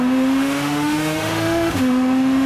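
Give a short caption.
Porsche Cayman S flat-six with an Armytrix exhaust, headers and sport catalytic converters, accelerating hard, heard from inside the cabin.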